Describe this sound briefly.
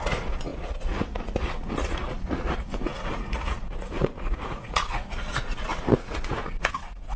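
Loud biting and chewing of a packed block of soft shaved ice, full of sharp crackles and clicks as the ice crunches.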